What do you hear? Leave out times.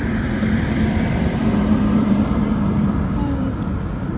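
A motor vehicle passing on the road.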